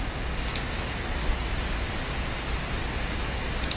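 Computer mouse clicks over faint room hiss: a click about 0.5 s in, then a quick double-click near the end.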